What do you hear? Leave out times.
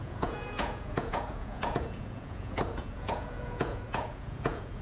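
Butcher's cleaver chopping beef on a wooden chopping block.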